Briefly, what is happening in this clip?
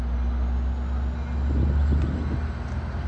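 Diesel locomotive of an approaching passenger train, its engine and rail noise growing steadily louder as it comes closer.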